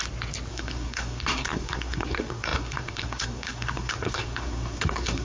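Bottle-fed kitten suckling on a feeding-bottle nipple: faint, irregular clicks several times a second.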